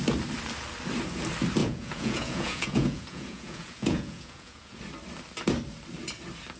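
Metal ladle knocking and scraping against a wok while fried chicken and green onions are stir-fried and tossed, over a steady sizzle. The knocks come about once a second, and a ringing metal clang sounds near the end.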